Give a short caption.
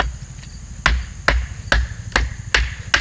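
A wooden baton striking the spine of a Cold Steel Bushman fixed-blade knife to split a piece of wood on a chopping block.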